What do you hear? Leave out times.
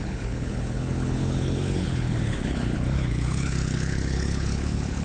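Komatsu PC75UU mini excavator's diesel engine running steadily while it digs.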